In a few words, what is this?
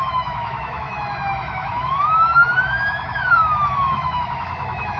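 police siren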